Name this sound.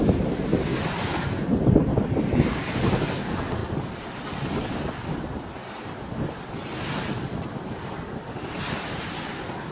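waves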